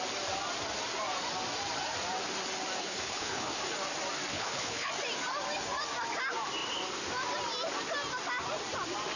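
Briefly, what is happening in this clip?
Steady rush of falling water with a constant babble of many people's voices and shouts over it.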